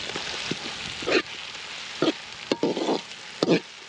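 Sliced tomatoes and green chillies sizzling as they go into hot ghee and browned onions in an aluminium karahi. Then a slotted metal spoon stirs them, scraping against the pan several times.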